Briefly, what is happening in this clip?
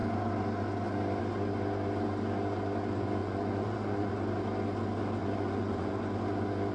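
Asko 12605 front-loading washing machine running with a steady, unchanging hum.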